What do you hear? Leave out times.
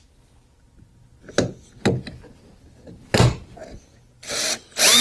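Cordless drill finishing a hole in the kayak's mounting board.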